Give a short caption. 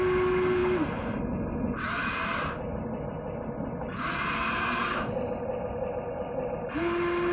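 Electric motors of a Huina radio-controlled excavator whining in bursts as its tracks and boom move.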